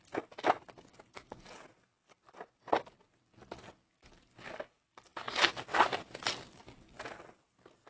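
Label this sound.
card pack wrapper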